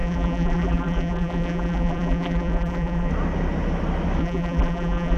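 Narrow-gauge diesel locomotive of the Darjeeling toy train idling at the platform: a steady low engine hum that does not change.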